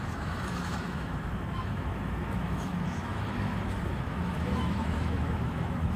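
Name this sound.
hum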